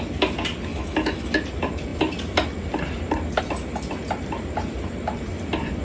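Pencil tapping and scratching on notebook paper as letters are written: light, unevenly spaced clicks about four a second, with a low steady hum underneath.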